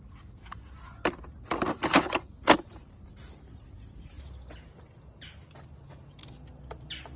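Stihl AP 300 S battery pack being pushed into the slot of a Stihl KMA 135 R power unit: a knock, a short plastic scraping rattle, and then a sharp click about two and a half seconds in as it latches.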